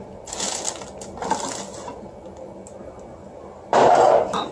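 Grey plastic top cover of a pouch-film machine being handled: two soft scraping rustles in the first two seconds, then a sudden clatter about four seconds in as the cover is set down on the table, the loudest sound.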